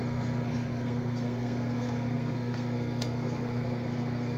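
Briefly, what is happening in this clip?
Steady low electric hum from a mains-powered appliance, with a few faint small clicks as a phone is handled and worked on with a precision screwdriver.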